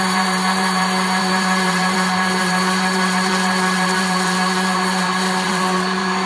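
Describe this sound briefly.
Ridgid 18V cordless orbital sander running steadily at its highest speed setting (6), with a wood block held against the spinning sanding pad to flatten its rounded end.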